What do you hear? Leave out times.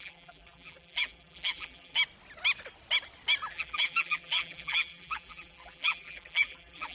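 Black-winged stilts calling.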